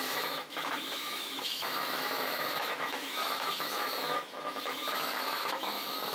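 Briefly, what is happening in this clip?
Cubelets robot drive block's small geared electric motors whining steadily with light clicking as the robot rolls across a tabletop.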